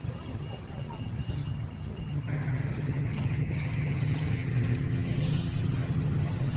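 A motor vehicle driving past on the street: its engine hum comes in about two and a half seconds in, grows loudest a couple of seconds later, then fades away.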